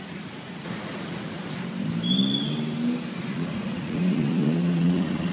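A car engine accelerating on a wet road, its pitch climbing about one and a half seconds in, dropping, then climbing again. A brief high whistle sounds over it about two seconds in.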